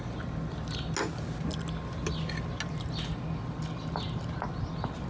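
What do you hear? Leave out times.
A metal spoon clinking against ceramic dishes in short, sharp clinks.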